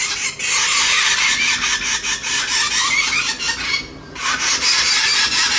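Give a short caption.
Fledgling birds giving loud, harsh begging calls almost without a break, with only a few brief pauses. They are begging to be fed.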